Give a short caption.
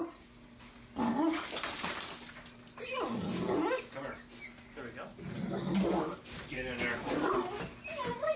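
Bloodhound whining in short rising and falling whimpers.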